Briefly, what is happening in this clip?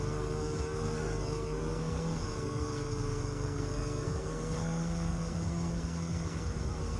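Snowmobile engine running steadily under way, its pitch holding fairly even with small rises and falls.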